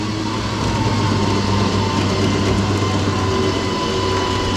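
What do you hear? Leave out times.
Electric trailer winch running under load as it pulls a log onto the trailer deck, its pitch wavering with the strain.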